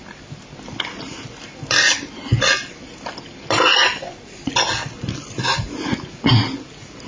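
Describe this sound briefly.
Eating sounds close to the microphone: chewing of rice and a spoon scraping the plate, a series of short irregular sounds.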